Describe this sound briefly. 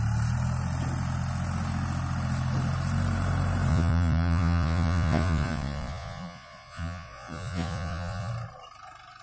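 New Holland TT4.55 tractor's diesel engine working under load while pushing a log.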